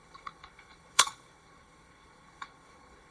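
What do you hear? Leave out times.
Scattered clicks from a computer keyboard and mouse.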